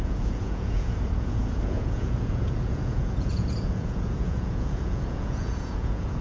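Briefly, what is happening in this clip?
Steady low rumble of a Boeing 767-300 freighter's twin jet engines at takeoff power as the aircraft climbs away.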